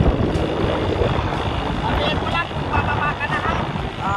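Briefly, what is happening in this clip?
Motorcycle engine of a sidecar tricycle running steadily on the move, heard from the sidecar along with road and wind noise.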